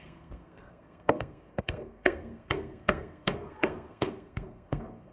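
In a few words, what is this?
footsteps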